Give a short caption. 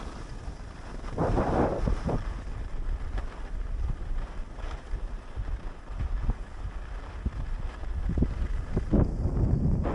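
Wind buffeting the camera microphone while skiing, mixed with the hiss and scrape of skis sliding over packed, groomed snow.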